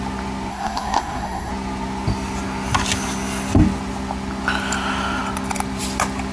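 Scattered light clicks and taps of a small red-handled hex driver and an RC crawler wheel and tire being handled, with one louder knock about three and a half seconds in and another short knock near the end. A steady low hum runs underneath.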